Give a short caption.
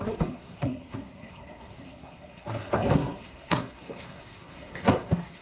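Kitchen tap running into a sink while a pan is rinsed, with scattered knocks and clatters of the pan.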